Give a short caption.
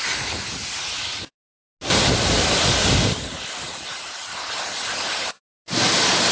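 Rushing water of the Giessbach mountain stream and waterfall.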